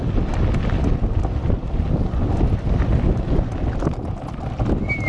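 A mountain bike riding fast over a gravel and dirt track, filmed from the bike: wind buffeting the microphone over the crunch and rattle of tyres and frame on the rough ground. Near the end comes a short, falling squeal.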